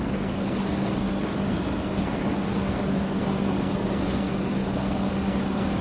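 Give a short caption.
Steady rushing hiss of steam from the sugar mill's steam line charging a fireless locomotive's tank through a filling hose, over a steady low hum.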